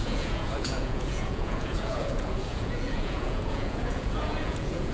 paris, gare de lyon, travellers and ticket machines
ticket machines been used in heavy traffic in the early afternoon, a walk thru to the subway platform
cityscapes international: socail ambiences and topographic field recordings